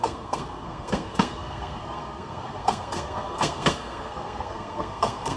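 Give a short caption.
Passenger coach bogie wheels rolling over jointed rail as the train pulls away and gathers speed: a steadily rising rumble.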